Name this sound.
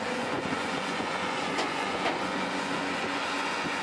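heavy machinery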